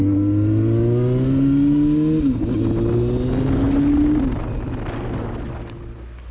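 Motorcycle engine accelerating: its pitch rises steadily, drops at a gear change about two and a half seconds in, and rises again. After about four and a half seconds the throttle eases off and the engine sound fades.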